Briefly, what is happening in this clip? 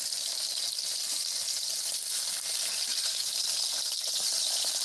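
Pabda fish frying in hot mustard oil in a wok: a steady, dense sizzle while a metal spatula moves them.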